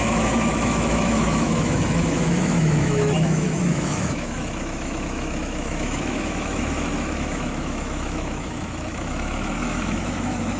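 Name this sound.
tractor engine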